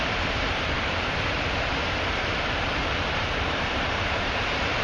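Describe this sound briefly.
Heavy river flow pouring over a low concrete dam: a steady, even rush of falling water and churning whitewater below the spill.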